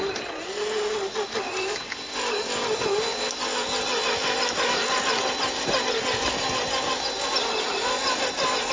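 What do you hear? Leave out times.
Cross RC Demon scale crawler's electric motor and G2 aluminum transmission whining as the truck drives, the pitch rising and falling with the throttle.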